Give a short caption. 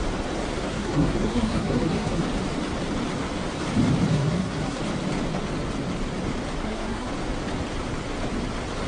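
Heavy rain falling steadily, with low rolling thunder that swells up several times.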